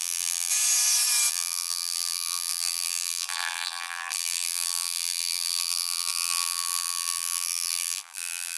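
Makita corded jigsaw running and cutting through wood. The cut stops briefly about three seconds in, then resumes, and it is quieter near the end.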